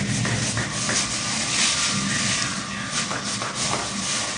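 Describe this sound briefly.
Trigger spray bottle spritzing liquid into hair in a series of short hissing sprays, mixed with the rustle of plastic gloves working through the hair.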